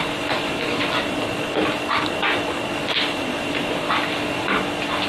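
A bare hand mixing soft, wet cozonac (brioche) dough into a well of flour, making irregular sticky squelches and smacks, about a dozen short ones, the loudest a little past three seconds in. A faint steady hum lies underneath.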